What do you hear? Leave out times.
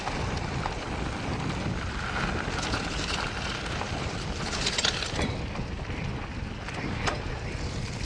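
Wind buffeting the microphone of a mountain bike's action camera, with tyres rolling over dirt and dry leaves on a fast downhill trail.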